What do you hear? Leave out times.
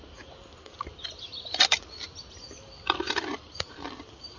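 A gorilla chewing and crunching food close to the microphone, with irregular sharp crunches and smacks.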